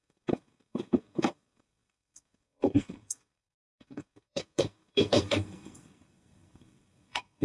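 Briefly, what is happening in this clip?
Scattered clinks and knocks of a stainless-steel mixer-grinder jar being handled and set down on the counter.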